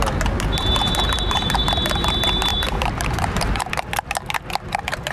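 Eggs being beaten with a metal spoon in a steel tumbler: quick, rhythmic clinking of the spoon against the metal. A low rumble underneath drops away about three seconds in.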